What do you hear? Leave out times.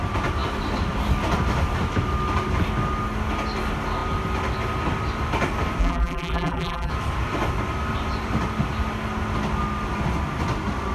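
Cabin noise of a 205-series electric commuter train running at speed: a steady low rumble of wheels on rail, with scattered knocks over rail joints and a thin whine that slowly rises in pitch.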